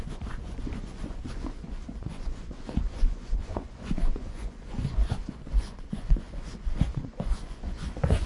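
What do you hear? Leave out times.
Horse being ridden: irregular low thuds of hooves with creaks and clicks of the saddle and bridle.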